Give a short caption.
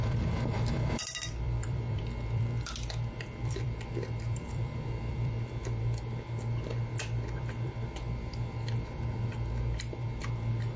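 Chewing crisp, unripe green mango: scattered small crunching clicks at irregular spacing.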